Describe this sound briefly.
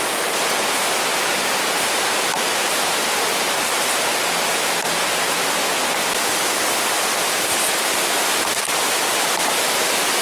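Steady hiss of wind through the leaves of the forest trees.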